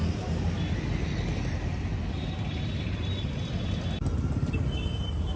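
Steady road traffic noise of a busy city street, with a low rumble at the start. The sound shifts abruptly about four seconds in.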